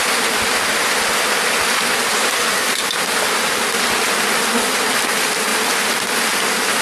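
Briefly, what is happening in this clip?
A colony of honeybees buzzing in a dense, steady hum around their exposed wild comb, stirred up by the honey harvest.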